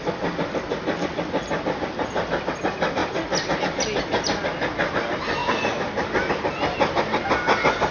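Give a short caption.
Steam locomotive working.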